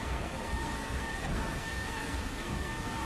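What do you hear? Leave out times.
Steady city street noise with a heavy low rumble and a constant thin high whine over it.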